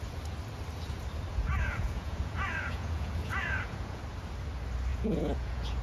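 A crow cawing three times, evenly spaced a little under a second apart, each call falling in pitch. A shorter, lower sound follows a couple of seconds later.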